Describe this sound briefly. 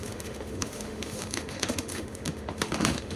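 Irregular clicking and clacking of ball ornaments in a clear plastic tube, knocking against each other and the plastic as the tube's red lid is twisted open and the tube is handled.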